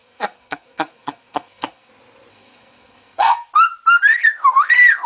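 African grey parrot making a run of sharp clicks, about three a second, then after a short pause whistling: a wavering whistle that glides up and down, broken into short stuttering notes at its start.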